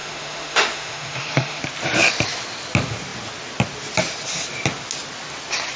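Handling noise from a small model airliner being turned over in the hands: a string of light clicks and taps with a brief rustle, the sharpest click about two and a half seconds in.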